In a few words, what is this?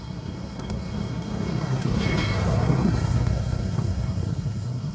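vehicle engine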